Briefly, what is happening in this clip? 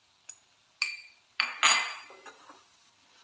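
Wooden spatula stirring and scraping a thick mushroom-and-pea curry around a stainless steel kadai over a faint sizzle.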